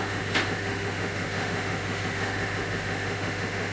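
Steady low machine hum, with a single light click about half a second in.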